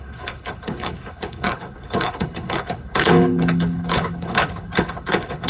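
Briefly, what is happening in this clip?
Socket ratchet clicking in short uneven runs as a hood hinge bolt is driven in by hand.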